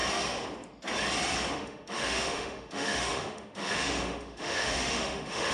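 Steady back-and-forth rasping strokes of a hand tool being worked, about one stroke a second, each lasting most of a second with a brief break between.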